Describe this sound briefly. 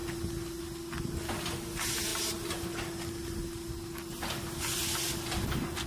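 Vertical form-fill-seal packaging machine running through its bag cycle.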